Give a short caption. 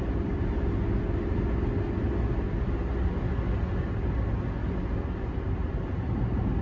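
Range Rover Vogue (L322) cruising at steady highway speed, heard from inside the cabin: an even engine hum under a constant rumble of tyre and road noise, with no revving.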